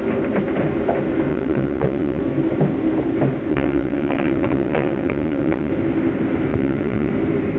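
A railway car running on the rails: a steady rumble broken by irregular sharp clicks and knocks.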